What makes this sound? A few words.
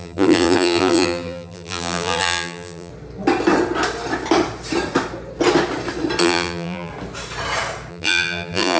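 dishes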